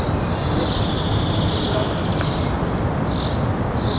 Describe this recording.
old hospital, birds, in the distance the noise of the city, people walking, motorcycle, and car, Captaation : ZOOMh4n